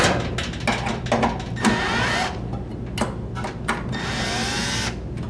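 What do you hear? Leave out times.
Drill driver briefly whirring as it unthreads the two screws on the dryer's thermostat.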